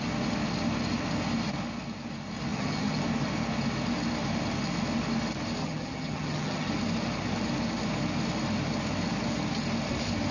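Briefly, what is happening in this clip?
Sonofresco coffee roaster running: a steady whir of its hot-air blower with a low hum while the beans roast.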